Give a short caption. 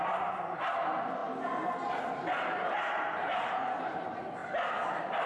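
A dog barking and yipping in a rapid series of high barks.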